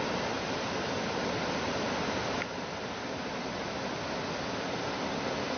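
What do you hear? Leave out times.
Waterfall rushing steadily as white water cascades over rock ledges into a pool below.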